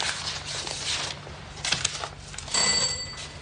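A doorbell rings once: a short, bright bell tone about two and a half seconds in, after some rustling.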